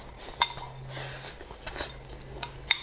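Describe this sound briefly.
Close-up eating: wooden chopsticks repeatedly clicking and scraping against a ceramic bowl held to the mouth, with the mouth sounds of someone eating shredded kelp salad.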